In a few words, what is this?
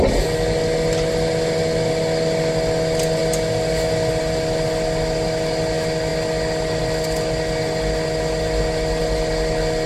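machine hum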